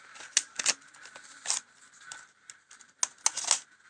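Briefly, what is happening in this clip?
Suppressed airsoft pistol being handled and fired close to the microphone: a run of irregular clicks and knocks.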